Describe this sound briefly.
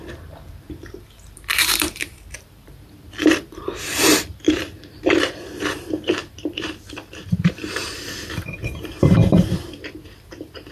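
Close-up crunching and chewing of raw red bell pepper.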